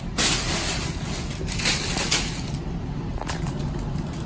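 Inflated plastic air-pillow packing rustling and crinkling as kittens play in it, in a run of crackly bursts over the first couple of seconds and a few fainter ones later, over a steady low hum.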